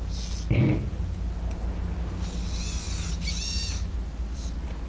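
Hands handling a robot arm sleeved in Eco-Flex silicone skin: a short knock of the arm being gripped about a second in, then high-pitched squeaks as the silicone rubs, between two and four seconds in, over a steady low hum.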